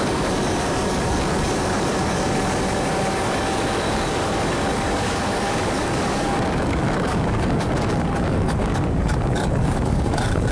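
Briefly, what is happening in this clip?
100cc two-stroke laydown kart engine running at high revs, heard from on board the kart.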